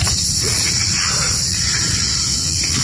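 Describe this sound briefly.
Crickets and other insects chirping steadily in the grass as a high, even background.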